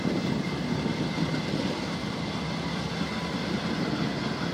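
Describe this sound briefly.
Norfolk Southern GE Dash 9-40CW diesel-electric locomotives hauling a coal train at slow speed, running with a steady low rumble, heard from a car pacing the train.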